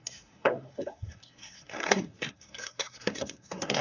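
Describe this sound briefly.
Hand screwdriver backing screws out of a flat-screen TV's plastic back cover, the tool and loose screws clicking and rattling against the plastic.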